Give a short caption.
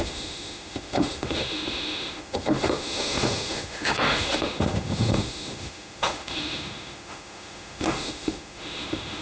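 Bench chisel (vintage Stanley 750) hand-paring a walnut dovetail tail: irregular short scrapes of the blade shaving end grain and light clicks of steel on wood.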